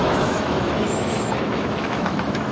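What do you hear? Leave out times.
Road traffic at a city intersection: engines running and vehicles passing.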